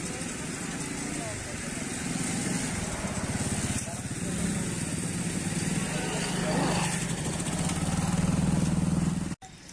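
A motor vehicle engine running close by over a steady noisy rush, its hum growing louder over the last few seconds before the sound cuts off suddenly near the end.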